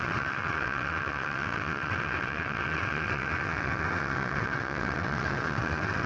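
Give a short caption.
Steady rushing sound of wind and river water.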